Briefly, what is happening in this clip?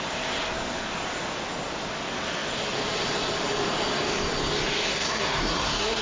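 Boeing 787-9 airliner's jet engines at idle thrust during pushback and taxi.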